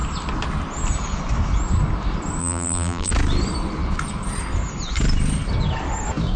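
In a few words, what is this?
songbird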